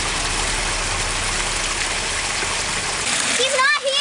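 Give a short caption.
Creek water rushing steadily over rocks, an even hiss.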